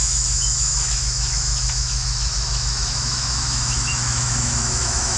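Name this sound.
motorcycle engine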